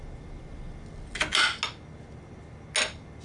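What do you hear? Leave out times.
Kitchen clatter: a plate and dishes knocked and set down, with several sharp thunks.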